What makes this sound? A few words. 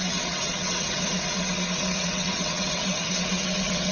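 running tap water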